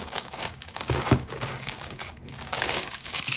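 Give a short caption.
Clear plastic cellophane bag crinkling in the hands, on and off with brief lulls, as it is picked at to find where the sealed bag opens.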